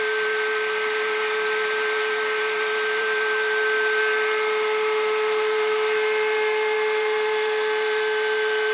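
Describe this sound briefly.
Table-mounted router with a core box bit starting up and running at full speed with a steady high whine.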